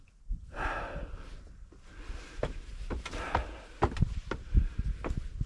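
A hiker's footsteps on a climbing trail, irregular steps about once or twice a second, with heavy breathing swelling every couple of seconds.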